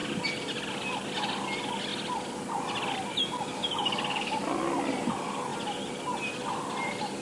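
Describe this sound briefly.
Female leopard calling for her cubs.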